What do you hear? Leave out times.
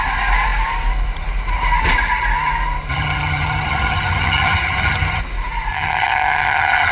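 Mazda MX-5 Miata's tyres squealing as it corners hard on an autocross course, over the steady note of its engine.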